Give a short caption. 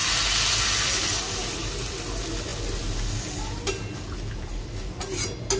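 Chicken curry in spice paste sizzling in a steel wok as it is stirred with a metal spatula.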